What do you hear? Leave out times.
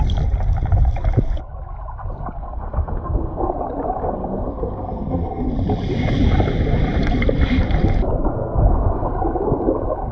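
Muffled underwater water noise, sloshing and bubbling, as picked up by a camera held under the surface.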